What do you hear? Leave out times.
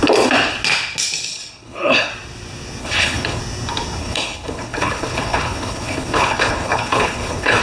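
Small hand tools clicking and tapping on a lawn mower engine's carburetor linkage as the automatic choke arm is unfastened: irregular light metal clicks.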